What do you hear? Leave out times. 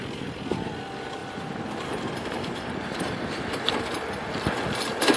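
Steady road and wind noise from riding a bicycle, with a few light clicks and rattles.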